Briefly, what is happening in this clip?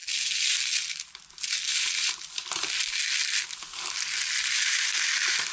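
Balls of packed dry lilac and mint soap shavings crushed in the hands, crumbling into loose flakes with a dry crackling crunch.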